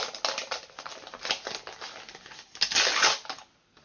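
Packaging crinkling and rustling as a taped-up parcel is pulled open by hand, in a few short bursts, the loudest about three seconds in.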